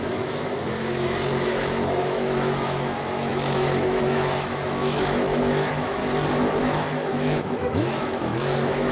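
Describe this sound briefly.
Monster truck engine revving hard as the truck spins donuts.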